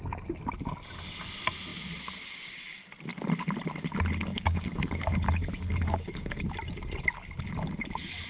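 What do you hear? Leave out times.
Scuba diver breathing through a regulator, recorded underwater.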